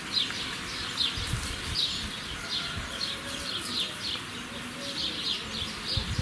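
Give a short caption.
Birds chirping and calling outdoors.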